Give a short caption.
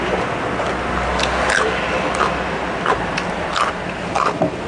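A person biting and chewing crisp raw vegetables, carrot and cucumber, close to the microphone.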